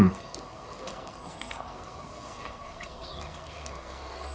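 A man's brief voiced "hm" right at the start, then quiet eating sounds with faint small clicks as he bites meat off a barbecued rib. A high, thin chirp falls briefly in pitch twice, and a faint low hum comes in past the middle.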